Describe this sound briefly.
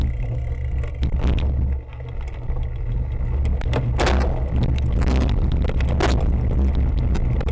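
Wind buffeting the microphone of a camera on a cyclocross bike riding fast over rough grass, with clicks and rattles as the bike jolts over bumps.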